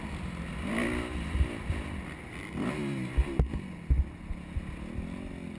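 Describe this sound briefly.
Dirt bike engine on a motocross track, revving up and easing off over and over as the rider works the throttle, heard through a helmet camera. Sharp knocks cut in a few times.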